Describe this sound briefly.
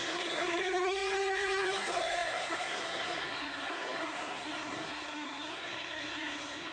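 Racing model tunnel boats running flat out, their small two-stroke engines making a high, steady whine whose pitch wavers as the boats pass and turn.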